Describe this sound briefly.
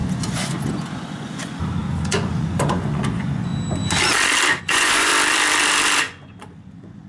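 Metal clinks and clicks of a clutch pulley being handled and slid onto a go-kart engine's output shaft, over a steady low hum.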